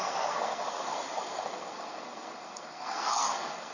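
Ozark Trail butane backpacker stove being lit at a low setting: a faint, fading gas hiss with a brief soft whoosh about three seconds in.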